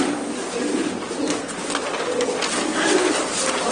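Noise from a seated church congregation: a steady rustling haze with many scattered small clicks and low indistinct sounds underneath.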